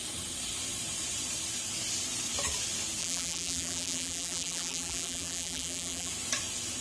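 Steady hiss with a faint, brief knock about two seconds in and a short click near the end.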